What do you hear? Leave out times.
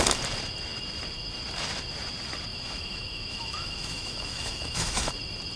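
Night insects, crickets, trilling steadily.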